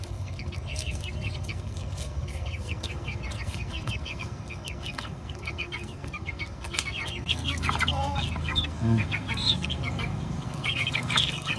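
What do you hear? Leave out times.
Chickens clucking, with repeated runs of short, high peeps and a few louder calls.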